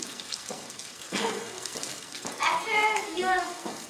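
Steak sizzling in a hot pan as it is pan-seared, a steady hiss with fine crackles.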